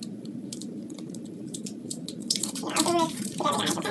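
Small plastic clicks and scrapes of a tight plastic bottle cap being worked by hand as someone tries to pop it off, growing into a louder stretch of handling noise about two and a half seconds in.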